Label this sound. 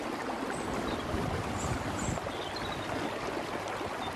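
stream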